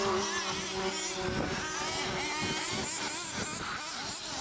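Several radio-controlled off-road buggies racing, their small motors whining and buzzing, rising and falling in pitch over one another as they accelerate and slow.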